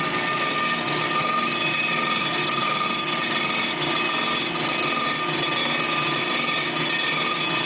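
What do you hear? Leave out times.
Blockmaster 85B block surfacer running, its cutter head milling the cast-iron deck of an AMC 258 engine block: a steady cutting sound with a constant whine. It is a very light 0.002-inch decking pass, only just touching the deck and leaving a shadow across the block.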